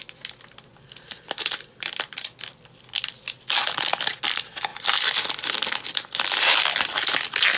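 The shiny foil wrapper of a 2019-20 Panini Chronicles basketball card pack being torn open and crinkled by hand. There is light handling of cards at first, then loud crinkling and tearing of the wrapper from about three and a half seconds in.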